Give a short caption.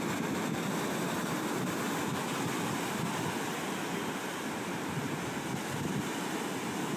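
Ocean surf washing steadily.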